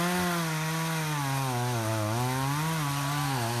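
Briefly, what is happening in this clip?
Chainsaws running and cutting into logs, the motor pitch rising and falling over and over.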